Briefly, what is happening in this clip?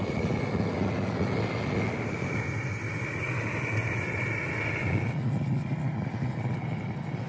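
Pump-pressurised liquid-fuel blowtorch burning steadily with a continuous roar and a high whistle riding over it, its flame singeing the hair off a cow's head.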